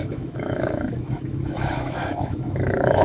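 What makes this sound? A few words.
sea lion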